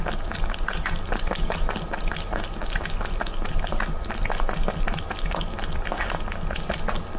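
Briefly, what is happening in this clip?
Close-miked cat lapping water from a glass.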